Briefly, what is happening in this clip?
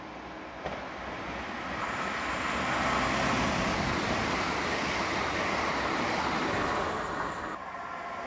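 Passenger trains running on a main line through a station, in several short clips with abrupt cuts between them. Each pass is a swelling rush of wheels on rails and train noise that builds as the train approaches and fades as it goes by.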